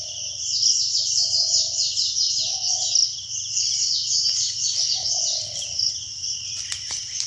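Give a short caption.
Forest morning bird chorus: dense, continuous high chirping.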